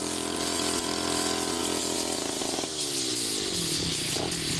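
Backpack two-stroke brush cutter running at high revs while its 40 cm straight blade cuts short grass. About two and a half seconds in, the throttle is let go and the engine's pitch falls away.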